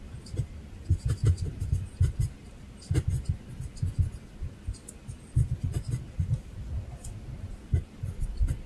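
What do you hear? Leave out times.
Pencil drawing on paper: short scratching strokes in quick bursts with brief pauses.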